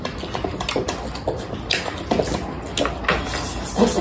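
Eating at a table: a scattered run of small clicks and taps from chopsticks and a spoon against bowls, with chewing.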